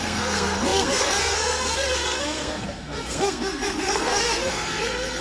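Small nitro engines of several 1/8-scale RC racing buggies, revving up and down rapidly and overlapping as the buggies race around the dirt track.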